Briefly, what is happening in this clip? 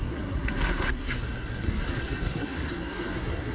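Steady low rumble of wind and road noise on a camera carried by a moving bicycle.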